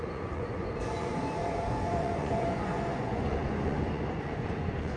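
Seoul Subway Line 6 train's doors and the platform screen doors closing at the station, with a steady two-note warning tone from about one to three seconds in, over the continuous hum of the stopped train.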